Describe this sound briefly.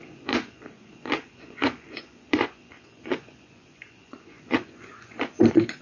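Chalk being bitten and chewed close to the microphone.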